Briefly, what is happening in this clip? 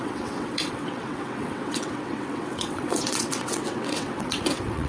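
A person eating crab curry with rice by hand: chewing and biting into crab, with scattered sharp crunchy clicks.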